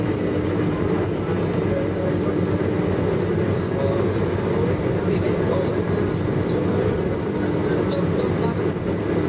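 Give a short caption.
Steady cabin noise inside a McDonnell Douglas MD-11 airliner taxiing after landing: the engines and airflow make a low, even drone with a constant humming tone.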